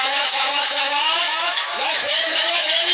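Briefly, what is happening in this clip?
A man's voice talking continuously without pause, commentary on the bout.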